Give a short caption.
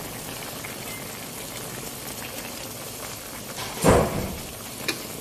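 Chicken pieces simmering in vinegar broth in an aluminium wok: a steady bubbling with light crackles.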